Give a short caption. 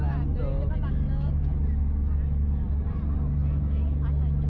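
Loud, steady low drone of a water bus's engine heard inside the passenger cabin, with people talking over it.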